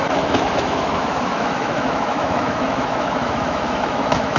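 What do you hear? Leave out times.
Motorized rail skate running along the railroad track: a steady engine drone mixed with the rumble of its wheels on the rails, with sharp clicks now and then.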